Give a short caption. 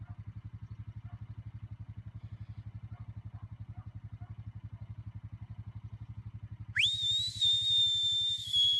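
A whistle blown as a herding command to a sheepdog.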